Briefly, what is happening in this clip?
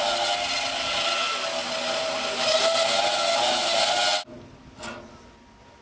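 Porter-Cable portable band saw cutting through a steel box column, its motor whining steadily over the rasp of the blade in the steel.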